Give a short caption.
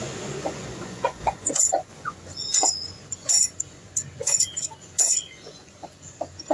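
Chickens foraging: a run of sharp clicks and taps from pecking among coconut husks.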